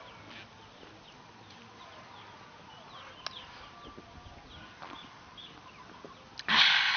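Chickens clucking faintly in a quiet background, with a few soft clicks. About six and a half seconds in, a loud breathy exhale lasting under a second comes after a long drink of beer from a bowl.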